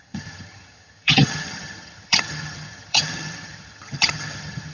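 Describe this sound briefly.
Computer mouse clicking.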